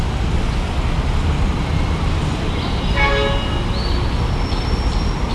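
Steady low rumble of city street traffic, with a vehicle horn giving one short toot about three seconds in.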